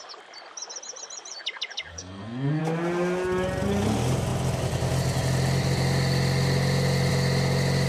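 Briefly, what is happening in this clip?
Sound-design farm ambience: birds chirping over a steady low engine drone.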